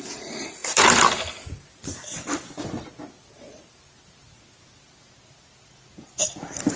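Mostly quiet: a few faint handling rustles and clicks around one short spoken word, then a stretch of dead silence in the middle.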